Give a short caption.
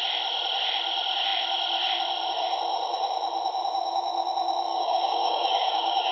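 Eerie ambient intro soundtrack: a steady, hissing drone fades in.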